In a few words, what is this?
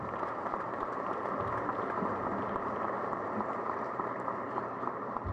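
applause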